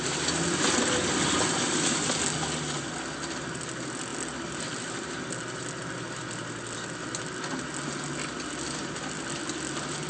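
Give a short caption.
Land Rover Defender engine pulling at low speed through deep muddy ruts, heard from inside the cab.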